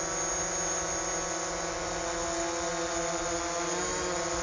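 DJI Mavic Pro quadcopter flying on low-noise propellers, giving a steady high buzz whose pitch shifts slightly about four seconds in. To the owner it sounds hardly quieter than the stock propellers.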